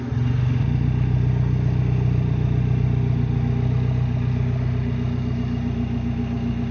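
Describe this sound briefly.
Car-transporter truck's winch machinery running with a steady engine-like hum as the car is pulled up the loading ramp.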